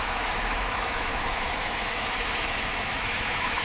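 Steady sizzle of onions and mushrooms frying in clarified butter in a hot cast-iron pan while cream is poured in to deglaze it.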